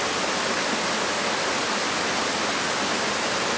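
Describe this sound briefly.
Small waterfall and cascade of a gorge stream, white water pouring over rock ledges in a steady, loud rush.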